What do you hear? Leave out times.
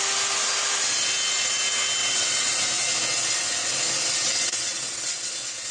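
Evolution chop saw starting up and cutting through steel stock, throwing sparks.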